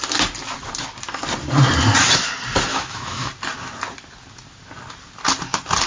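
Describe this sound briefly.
A taped cardboard box being opened: a pointed tool scratches and tears through the packing tape along the box's edge, with cardboard rustling and sliding. The noise comes in spells.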